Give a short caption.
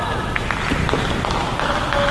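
Badminton rackets striking the shuttlecock in a short rally.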